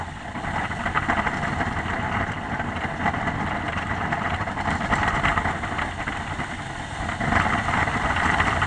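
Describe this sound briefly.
Bobsleigh runners sliding down an ice track, heard from on board: a rushing, rumbling hiss that grows steadily louder as the sled gathers speed.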